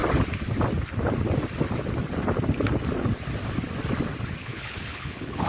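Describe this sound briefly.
Strong wind buffeting the microphone over choppy sea, with waves washing and slapping against a concrete seawall. The noise rises and falls in gusts.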